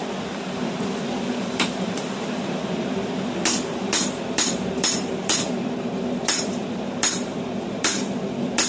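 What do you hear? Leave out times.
Hand hammer striking a handled slitter driven into a red-hot hexagonal medium-carbon steel bar on the anvil, hot-slitting the eye of a hammer: sharp ringing metal-on-metal blows.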